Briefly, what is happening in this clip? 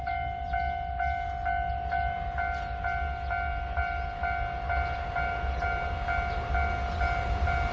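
Japanese level-crossing warning bell ringing in a steady, even pulse while a container freight train hauled by an EF210 electric locomotive approaches.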